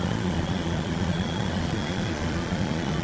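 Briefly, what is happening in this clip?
Fire truck engines running steadily.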